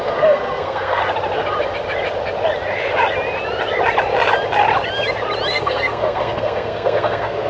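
A busy chorus of short chirps, peeps and quick squeaky calls from small animals or birds, many overlapping, over a steady background hiss.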